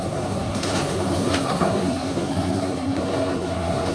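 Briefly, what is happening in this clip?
Heavy diesel engine of a Hitachi hydraulic excavator running steadily as it digs and loads sand and gravel.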